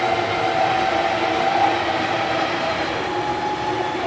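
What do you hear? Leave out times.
The DarkAero 1's three small electric landing-gear retract motors whine as they drive the gear struts up. The pitch rises quickly as the motors ramp up in speed, holds steady through the travel.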